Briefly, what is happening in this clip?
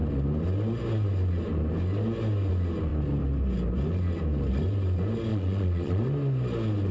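Peugeot 205 Rallye Group A car's four-cylinder engine, heard from inside the cabin.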